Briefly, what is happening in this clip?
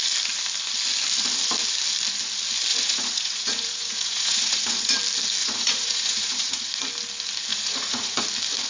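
Chopped onions sizzling in hot oil in a nonstick kadai, stirred with a metal ladle that scrapes and clicks against the pan.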